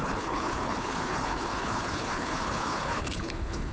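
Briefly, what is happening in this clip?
City street traffic noise: cars running past in a steady wash of sound.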